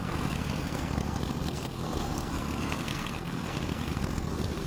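Husqvarna garden tiller (cultivator) engine running steadily under load as its tines chop up compacted, never-worked soil.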